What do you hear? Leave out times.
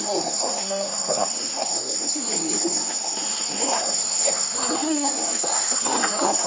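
Steady high-pitched drone of an insect chorus, with a lower wavering chatter running underneath.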